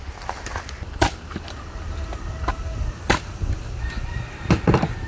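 Chicken being chopped up with a blade: four sharp chops at uneven intervals, the last two close together near the end, with lighter knocks in between.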